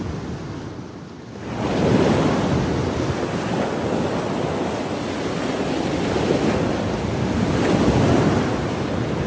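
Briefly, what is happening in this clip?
Sea waves washing onto a sandy beach.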